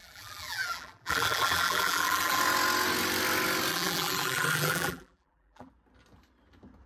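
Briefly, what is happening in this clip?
Cordless power driver sinking screws through a door jamb at the hinge.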